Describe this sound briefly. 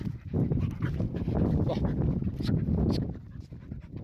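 A hunting dog panting.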